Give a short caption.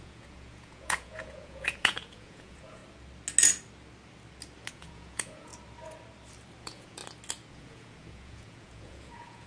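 Small plastic slime containers clicking and knocking against each other and a glass bowl as they are handled and opened. Scattered sharp clicks, about a dozen.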